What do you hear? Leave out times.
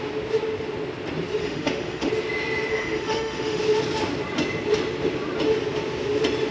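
Yellow JR West electric train approaching and running past close by.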